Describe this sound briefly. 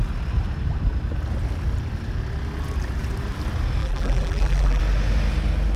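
Wind buffeting the microphone, a heavy uneven low rumble, over outdoor ambient noise.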